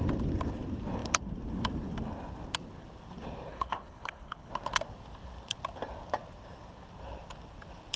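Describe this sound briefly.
Mongoose 21-speed mountain bike ridden over bumpy grass: a rough rumble from the tyres and frame with scattered sharp ticks and rattles.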